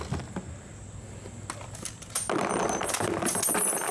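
Spent brass shell casings are pushed out of an Ammo Up roller-style brass pickup and clatter into a plastic tub. It is a dense run of clinks lasting about two seconds, starting a little past halfway.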